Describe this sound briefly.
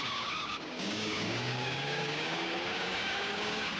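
Alfa Romeo Giulia's engine revving hard as the car accelerates away, its pitch climbing and falling back several times through the gear changes.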